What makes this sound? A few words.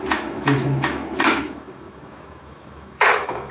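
short killer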